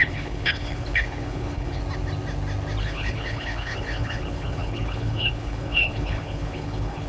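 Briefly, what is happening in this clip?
Wild birds calling.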